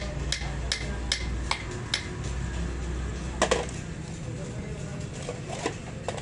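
A hammer tapping a steel sleeve down onto a truck wheel hub in light, even metallic taps, about two and a half a second, which stop after a couple of seconds. A single louder metal clank comes near the middle, then a few lighter knocks, over a low steady hum.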